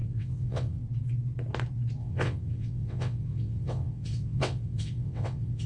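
Small wooden pegs being pulled one by one from a wooden pegboard and dropped onto a padded table: a quick, irregular string of light clicks and taps, about two or three a second. A steady low hum runs underneath.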